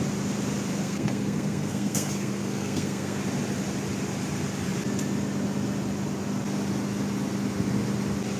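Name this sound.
blowtorch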